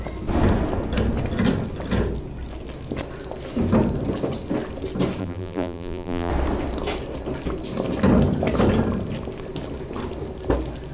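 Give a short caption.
Plastic spoon stirring a thick, bubbling flour-and-sugar halva mass in an aluminium pot, with irregular scraping and a few sharp knocks against the pot.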